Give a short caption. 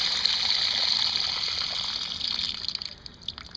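Water gushing steadily out of a tilted plastic five-gallon bucket, poured through the gap under its lid onto gravel. This is rinse water being drained off crayfish that the lid holds back.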